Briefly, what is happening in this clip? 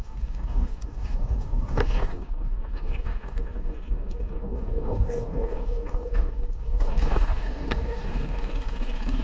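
Small Parsun outboard motor running as the inflatable tender moves over the water, with heavy wind noise on the microphone.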